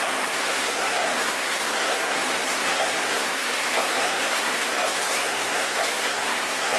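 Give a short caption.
Steady rain, a dense, even patter of countless drops with no let-up.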